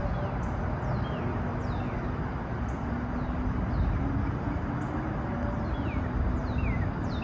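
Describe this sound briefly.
A flock of gulls calling overhead.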